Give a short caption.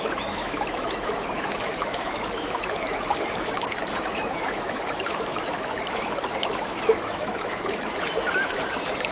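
Steady rushing noise like a running stream.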